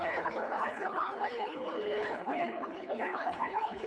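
Overlapping voices of several people chattering at once, none clear enough to make out words.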